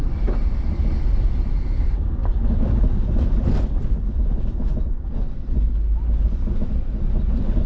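Truck driving on a rough dirt road: a loud, steady low rumble of engine, tyres and wind on the microphone, with a few short knocks from bumps.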